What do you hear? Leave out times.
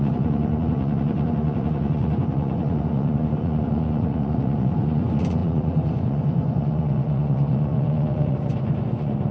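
Kia Granbird Sunshine coach's 425 PS Powertec straight-six VGT turbo diesel running steadily at cruise, heard from inside the passenger cabin along with road noise.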